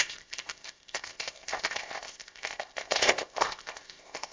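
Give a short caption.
Foil wrappers of Kinder Cards biscuits crinkling and tearing as they are opened by hand, in bursts with short pauses between.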